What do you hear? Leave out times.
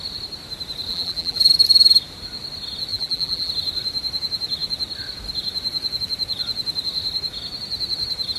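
Crickets chirping in a steady, high, pulsing trill, with fainter lower chirps underneath.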